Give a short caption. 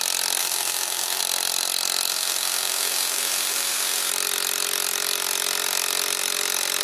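Cordless power driver driving a long timber screw into a rough-cut timber bumper.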